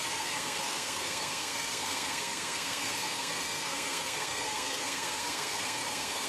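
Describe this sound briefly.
Sawmill band saw running and cutting lengthwise through a large log: a steady, unbroken hiss with a faint whine.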